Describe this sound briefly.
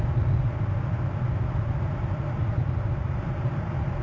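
A steady low rumble of background noise, unchanging throughout, with no distinct calls or knocks standing out.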